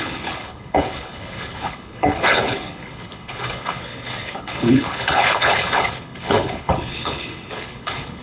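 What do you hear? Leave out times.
Wooden spoon stirring and tossing spaghetti in creamy carbonara sauce in a pan: wet swishing and scraping, with several irregular knocks of the spoon against the pan.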